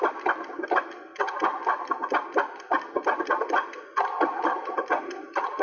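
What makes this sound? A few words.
accordion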